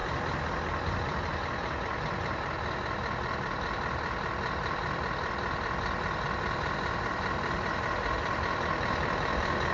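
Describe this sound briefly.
Scania R560's 16-litre V8 diesel idling steadily.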